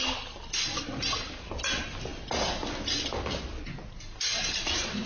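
Irregular light clicks and knocks of cups and tableware being handled as wine is poured.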